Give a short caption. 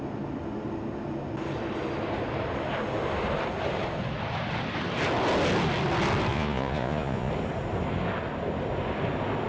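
F-16 fighter jet's engine and rushing airflow heard inside the cockpit during takeoff and climb-out.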